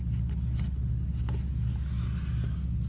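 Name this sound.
machine hum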